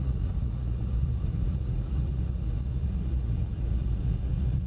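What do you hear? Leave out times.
Jet airliner's engines at takeoff power, heard from inside the cabin as a steady, loud, low roar together with the rumble of the takeoff roll.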